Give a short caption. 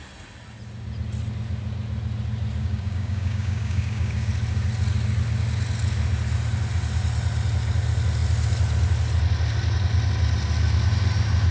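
Union Pacific diesel-electric freight locomotives running in a multi-unit consist as the train approaches and passes.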